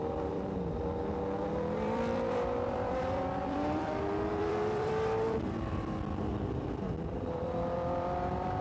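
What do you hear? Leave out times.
Honda CBR1000RR inline-four sportbike engine pulling at speed.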